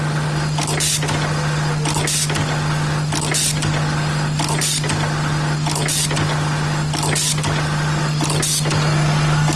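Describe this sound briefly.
ZOYER automatic button-sewing machine at work.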